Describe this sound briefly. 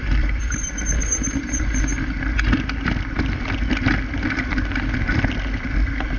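Mountain bike riding over a bumpy dirt and grass trail, heard from a camera on the handlebars: wind rumbling on the microphone, with continual small rattles and knocks from the bike over the rough ground.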